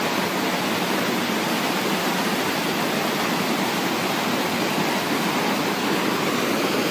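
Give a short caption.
Mountain waterfall falling and splashing onto the rocks and pool at its foot, heard close up as a steady, loud rush of water.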